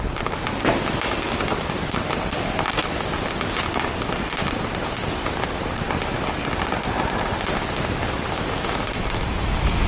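Esbit solid-fuel tablet burning under a pot of water at about 209 °F, just short of the boil: faint scattered crackles and ticks over a low hiss.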